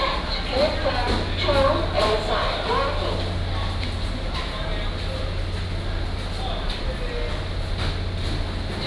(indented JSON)
{
  "title": "Yuli Station, Yuli Township - In the station",
  "date": "2014-10-08 11:56:00",
  "description": "The station is being renovated",
  "latitude": "23.33",
  "longitude": "121.31",
  "altitude": "137",
  "timezone": "Asia/Taipei"
}